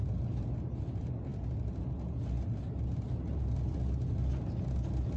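Steady low rumble inside the cab of a Czech class 163 electric locomotive running along the line.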